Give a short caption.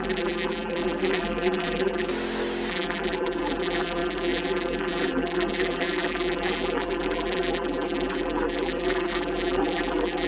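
Air compressor running steadily, keeping the cylinder pressurized with air so the valve stays closed while the spring is off, with a hiss over the motor hum.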